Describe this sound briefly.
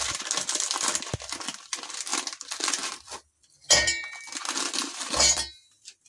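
Foil-lined plastic biscuit wrapper crinkling as biscuits are pulled out into a stainless-steel mixer-grinder jar.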